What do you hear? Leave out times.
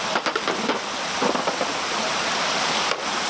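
Shallow creek water running with a steady rush, with scattered sharp knocks and clatters of bamboo poles and wood being handled and set down.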